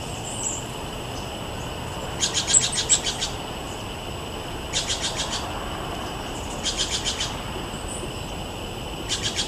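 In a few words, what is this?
songbird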